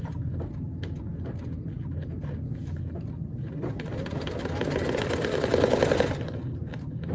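Brother Luminaire XP1 embroidery machine stitching out a design on stabilizer, the needle running at a steady rapid pace. It grows louder for about two seconds past the middle.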